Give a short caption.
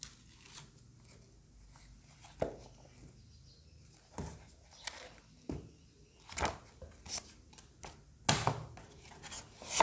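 Hands handling paper and plastic: a crinkling plastic sleeve, the pages of a manga volume being flipped and glossy posters being shuffled. Scattered short taps and clicks run throughout.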